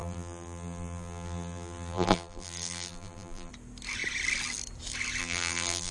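Spinning reel being cranked as a hooked bass is reeled in to the boat, with a steady low hum underneath. A sharp knock comes about one and a half seconds in, and bursts of rushing, whirring noise follow.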